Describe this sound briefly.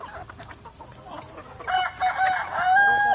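A flock of chickens clucking while they feed.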